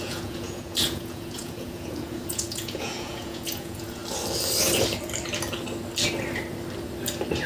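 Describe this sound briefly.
Wet, sticky clicks and smacks of eating curry and rice by hand: fingers squishing food and open-mouthed chewing, scattered irregularly, over a faint steady hum.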